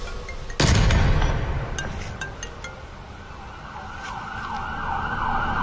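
A single pistol shot about half a second in, its echo dying away over the next two seconds. Then an emergency siren fades in, wailing and growing louder toward the end.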